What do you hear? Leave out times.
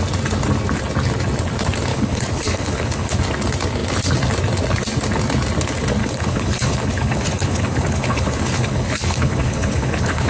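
Kimchi stew bubbling at a boil in a stainless steel pot.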